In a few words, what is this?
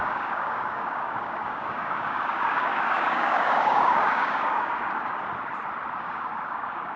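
jet airliner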